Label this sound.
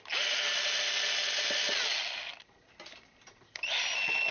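drill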